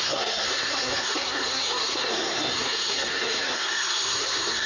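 Twin rear-mounted turbofan engines of a Cessna Citation business jet at taxi power as it turns on the runway, giving a steady rushing noise with a high turbine whine over it.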